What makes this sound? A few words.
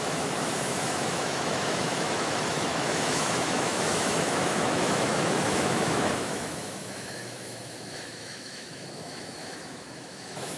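jet engine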